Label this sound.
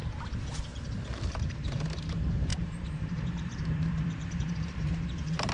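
kayak motor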